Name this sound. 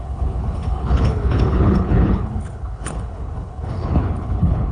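fire engine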